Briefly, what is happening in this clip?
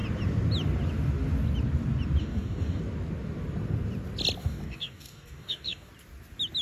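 Three-week-old chicks peeping, many short high cheeps scattered throughout.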